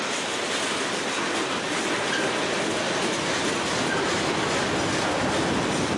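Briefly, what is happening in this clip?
Freight cars of a passing manifest train, boxcars and a tank car, rolling by with a steady rumble and wheels clacking over the rail joints.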